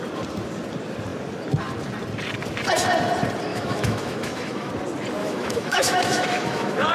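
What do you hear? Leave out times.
Sounds of a boxing bout in a large hall.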